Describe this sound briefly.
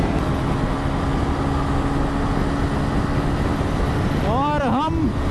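Wind rushing over the rider's microphone at highway speed.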